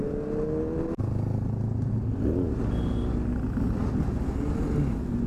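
Group of sport motorcycles with aftermarket exhausts riding together. The near bike's engine climbs in pitch as it accelerates, breaks off suddenly about half a second in, then settles into a steady engine drone with wind, while other bikes' exhausts rise and fall nearby.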